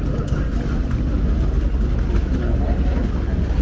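Steady outdoor city ambience: a continuous low rumble with faint distant voices.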